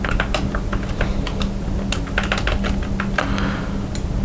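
Scattered, irregular keystrokes on a computer keyboard while text is being edited, over a steady low hum.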